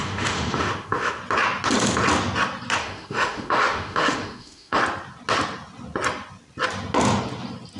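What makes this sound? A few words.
stirring stick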